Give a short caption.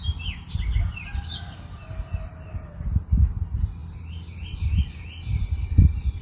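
Birds calling and chirping in repeated short note series, with domestic fowl such as chickens among them. Irregular low thumps and rumble run underneath.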